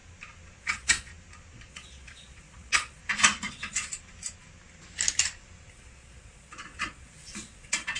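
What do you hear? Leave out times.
Irregular light clicks and knocks as hands handle the wiring and parts inside an opened power inverter's casing, some coming in quick clusters.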